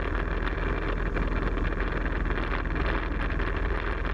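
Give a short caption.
Small propeller aircraft in flight: the engine and propeller drone steadily with air rushing past, heard from inside the cockpit. A low, even hum under a broad rushing noise, with no change in pitch.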